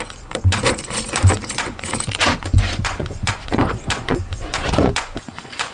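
Keys jangling and a run of handling clicks and knocks as a pickup truck's door is unlatched and opened and gear is loaded. Two louder thumps come about three and a half and four and a half seconds in.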